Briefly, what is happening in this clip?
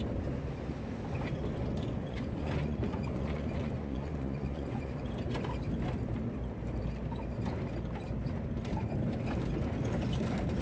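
Suzuki Katana's engine running as the jeep drives over a rough track, heard from inside the cabin, with the body and fittings rattling and clattering over the bumps throughout.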